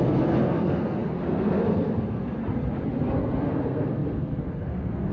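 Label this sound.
jet aircraft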